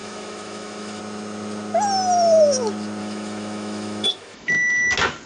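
A microwave oven running with a steady hum, cooking on its turntable. About halfway in a cat gives one falling meow. Near the end the oven stops with a click, gives a single short beep, and a clunk follows.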